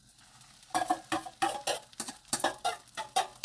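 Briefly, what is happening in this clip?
A spoon clinks and scrapes against a bowl and pan as spoonfuls of leftover filling are scooped out.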